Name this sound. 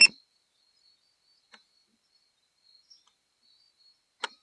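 clicks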